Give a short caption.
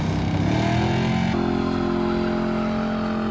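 Engines held at high revs during burnouts, running hard and steady, in short spliced clips.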